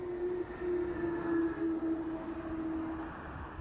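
Pilatus Railway electric rack railcar running on its steep cog track: a steady hum over a low rumble that swells from about half a second in and eases off near the end.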